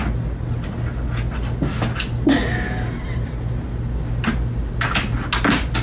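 A plastic laundry basket knocking and rattling as a small dog climbs into it: one loud knock about two and a half seconds in, then a run of quick knocks near the end.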